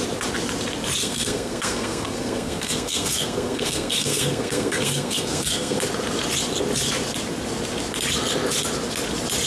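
Bore brush on a cleaning rod, wet with solvent, scrubbing in and out of the chambers of a .357 Magnum Ruger New Model Blackhawk's blued steel cylinder: a faint, irregular scratching with small metallic clicks.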